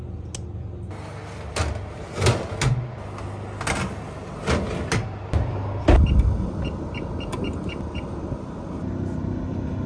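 A baking tray going into an oven: a run of clicks and knocks, then the oven door shut with a loud knock about five and a half seconds in, over a steady low hum.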